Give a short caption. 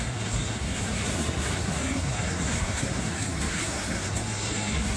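Freight train of covered hopper cars rolling past, with a steady noise of steel wheels on the rails.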